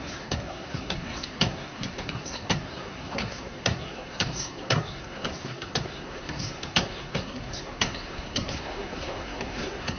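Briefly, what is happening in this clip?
Wicked Edge guided knife sharpener: hand-held paddles with a 1500-grit diamond stone, and later 6-micron lapping film, stroked along a clamped steel knife edge.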